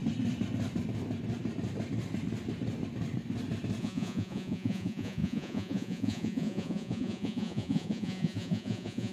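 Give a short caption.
Passenger train running along the track, heard from aboard: a steady rumble and clatter of the wheels on the rails.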